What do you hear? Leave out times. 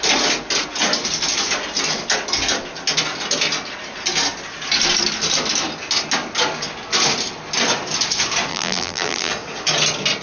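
Meccano-built ball machine running: a continuous, irregular clatter of clicks and rattles as balls roll and drop through its metal tracks and moving parts.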